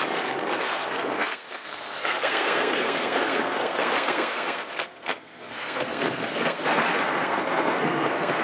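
Wind rushing over a body-worn action camera's microphone during a fast ski-slope descent, mixed with the scraping hiss of sliding on packed snow. The rush eases briefly twice and is loudest near the end.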